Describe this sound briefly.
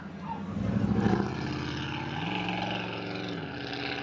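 A motor vehicle's engine close by.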